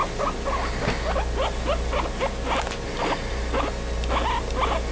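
Guinea pig squeaking: a rapid run of short, rising squeaks, several a second, over a low steady hum.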